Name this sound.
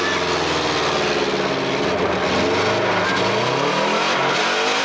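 car engine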